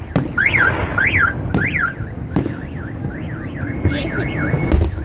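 A car alarm sounding, its siren sweeping up and down in pitch, then switching to a quicker warble and a steady held tone near the end. Four sharp firework bangs go off over it.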